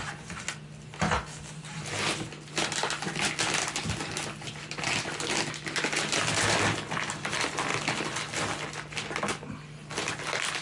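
Plastic bags rustling and crinkling in irregular handling, with small clicks and knocks, as boilies are packed into bags.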